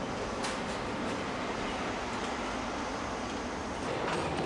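ČKD Tatra tram running along the track, heard from inside the passenger compartment: a steady rumble of wheels on rails, with a sharp click about half a second in and a few more clicks near the end.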